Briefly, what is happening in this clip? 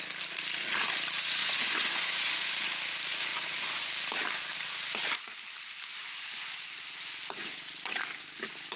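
Onion and whole spices sizzling in hot oil in a metal wok while a metal ladle stirs them, with sharp clinks and scrapes of the ladle against the wok.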